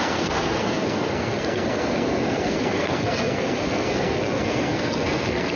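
Steady splashing and lapping of river water around people wading and swimming, with a few small splashes.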